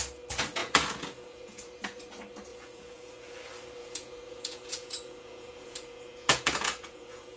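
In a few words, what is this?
impact wrench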